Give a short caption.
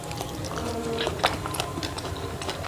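Chewing of matoa fruit, with sharp cracks and crackles as the fruits' thin skins are split open by hand.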